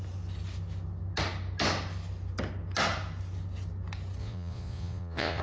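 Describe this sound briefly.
Wooden mallet striking an Austin 7's front leaf spring and axle, knocking the spring into place. There are three spaced blows.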